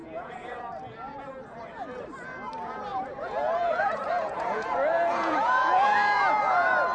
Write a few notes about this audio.
Annual horse races along Karekare Beach front